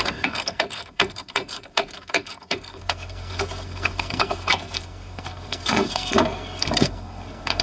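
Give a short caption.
Half-inch ratchet with a 15 mm deep-well socket working a brake caliper bolt loose: irregular runs of pawl clicks and metal clinks.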